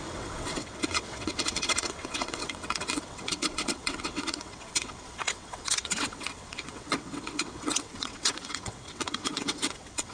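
Hex key turning small screws and plastic holder parts knocking against an aluminium extrusion frame: a scatter of light clicks and taps, the sharpest about five seconds in.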